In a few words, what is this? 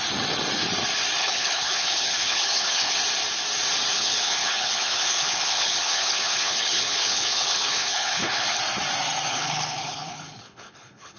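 hammer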